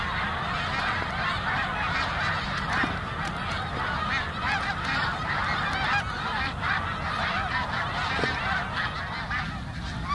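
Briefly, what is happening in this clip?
A large flock of snow geese calling, a dense chorus of overlapping honks with no break.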